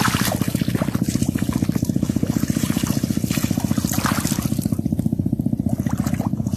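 Feet splashing in ankle-deep seawater while wading across a tidal flat, a few irregular splashes, over a steady low pulsing hum.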